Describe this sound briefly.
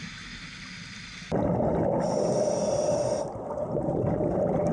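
Scuba breathing through a regulator underwater, heard close up.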